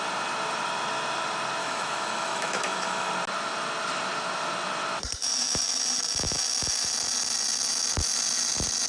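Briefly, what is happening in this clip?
Automatic bore welder running a MIG weld around the inside of a worn excavator pivot bore, building it up for line boring.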